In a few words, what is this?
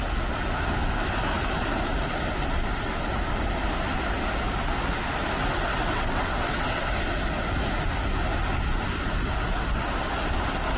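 sea waves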